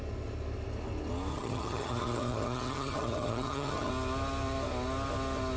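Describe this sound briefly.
Excavator diesel engine running steadily, heard from inside the cab, with a wavering whine that rises during two stretches as the hydraulics work the arm and bucket.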